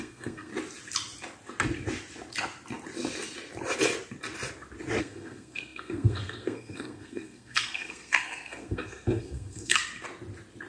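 Close-up eating sounds: chewing of rice and boiled vegetables with wet mouth smacks, and fingers squishing and picking rice on a plate, as a string of short, quiet, irregular clicks.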